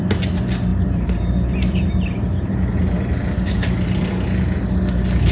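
Outdoor ambience: a steady low mechanical hum, with a few faint bird chirps about one and a half seconds in and scattered light clicks.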